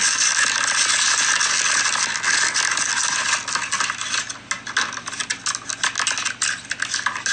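Plastic blister packaging crinkling and crackling in a dense run of small clicks as hands work a diecast toy car free of its pack.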